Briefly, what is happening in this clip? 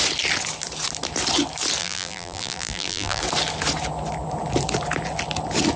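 Hands stretching, folding and pressing a large lump of glossy slime.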